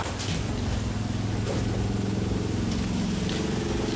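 An engine running steadily at a low, even pitch, growing slightly louder. A few light clicks or knocks come in the first two seconds.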